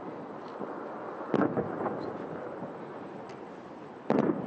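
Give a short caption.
Aerial fireworks shells bursting.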